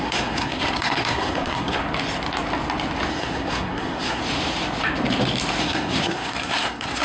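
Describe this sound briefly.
Paper rustling and crinkling as a box is folded and wrapped by hand in a large sheet of wrapping paper, with many short crackles as the paper is creased.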